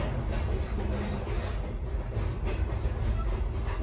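Ride noise of a railroad caboose rolling along the track: a steady low rumble of wheels on rail, with a few scattered clicks and knocks.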